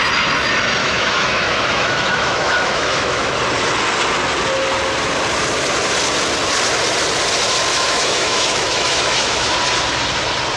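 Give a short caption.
Airbus A330 freighter's twin jet engines on final approach and flare: a loud, steady rush with a faint whine.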